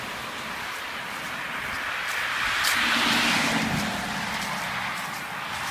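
A car passing on the road, its engine and tyre noise swelling to a peak about two and a half to three and a half seconds in and then fading, over a steady traffic hum.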